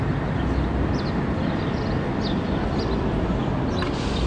August-Baudert-Platz 4, 99423 Weimar, Germany - A long narrative of place in Weimar
*Listen with headphones for best acoustic results.
A busy atmosphere with regular traffic of all kinds and bird life. New textures are formed as wheels ride on cobble stones on the main transit road. The space colors low frequencies and can be reverberant with time.
Major city arrivals and transits take place here. Stereo field is vivid and easily distinguishable.
Recording and monitoring gear: Zoom F4 Field Recorder, LOM MikroUsi Pro, Beyerdynamic DT 770 PRO/ DT 1990 PRO.
Thüringen, Deutschland, 23 July